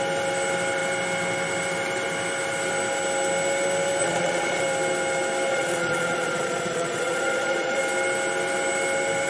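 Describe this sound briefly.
DIY CNC lathe spindle running, its drive giving a steady whine with several overtones.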